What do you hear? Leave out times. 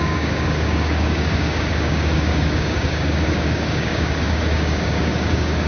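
Diesel engines of a passenger train standing at a station platform, idling with a steady low hum.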